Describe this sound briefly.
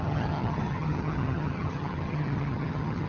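Steady noise of road traffic with a low rumble.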